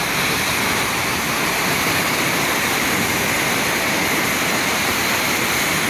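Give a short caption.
Atlantic surf breaking against rocks below a cliff, a continuous wash of water, with wind gusting on the microphone.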